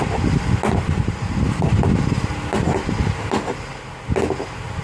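LEGO figure and pieces being handled on a tabletop: about eight sharp plastic clicks and taps, irregularly spaced, over a low rustle of hands moving.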